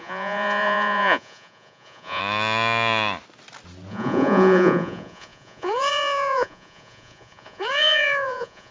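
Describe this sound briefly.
A sequence of animal calls.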